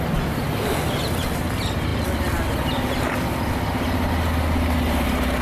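A motor engine running steadily with a low hum that grows a little louder in the second half, and a single sharp click about three seconds in.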